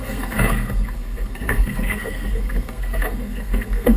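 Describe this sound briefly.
Choppy river water slapping and splashing against the hull of a small outboard motorboat in irregular knocks, over a steady low rumble.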